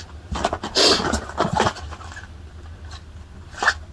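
Packaging and small cardboard product boxes rustling and knocking as they are handled, in a few short rustles about a second in and one more near the end, over a faint steady low hum.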